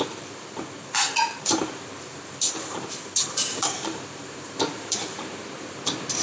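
Steel spoon scraping and knocking against a non-stick kadai while chopped onions are stirred in oil: a string of short, irregular clicks and scrapes, the loudest a little after half a second in.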